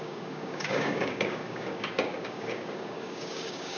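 White wrapping paper being handled and unfolded: a few light knocks and clicks as things are set on the table, then a rustle of paper from about three seconds in, over a steady low hum.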